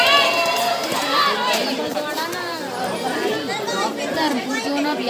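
Crowd chatter: many voices talking and calling out at once, some high and raised, over one another.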